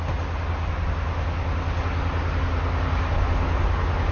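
Steady low rumble of an idling vehicle engine, with a faint hum and a hiss over it.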